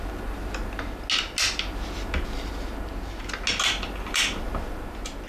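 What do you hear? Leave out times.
Scattered light clicks and knocks of an electric hand planer being seated in a plywood parallel-link jig and the jig's bolted link arms being handled.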